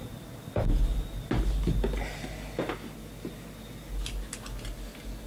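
Small cardboard trading-card boxes being handled and restacked by hand, giving a series of knocks and taps. The loudest comes about half a second in, with lighter taps near the end.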